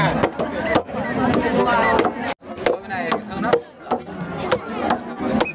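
Long-handled wooden mallets pounding steamed sticky rice in a wooden trough, two pounders striking in turn at about two blows a second. Voices are heard between the blows.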